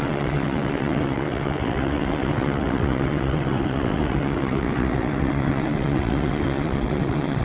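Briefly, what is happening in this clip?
Steady low drone of a Rhine cargo ship's diesel engine going past, mixed with wind noise on the microphone and the wash of river water.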